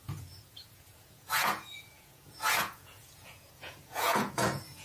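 Tailor's chalk drawn across cloth to mark cutting lines: four short scratchy strokes, the last two close together and loudest near the end.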